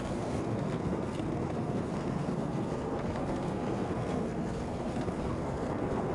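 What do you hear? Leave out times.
Steady rush of wind buffeting the microphone of a camera mounted on a moving bicycle, with a low rumble beneath it and no breaks.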